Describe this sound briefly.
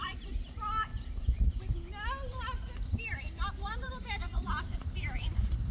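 A horse's hoofbeats on sand arena footing as it is ridden around the arena, over a steady low rumble.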